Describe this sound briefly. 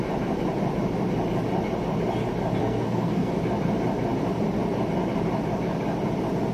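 LRT Line 2 electric train running along its elevated track, heard from inside the passenger car: a steady rumble of wheels on rail with a continuous low hum.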